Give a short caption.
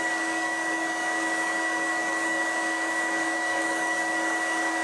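The laser cutter's fume extraction and filter unit running, really loud: a steady rushing blower noise with several constant whining tones held over it, without any change in speed.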